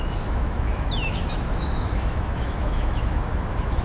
Soundscapes > Nature
Birds Singing with City Noise Floor in the Background
Birds singing on November saturday morning with the city noise in the background